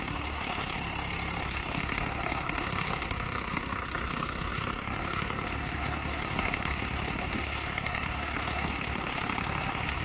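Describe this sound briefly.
Eicher 380 tractor's diesel engine running steadily under load as it drives a rotavator through flooded paddy mud. It gets louder.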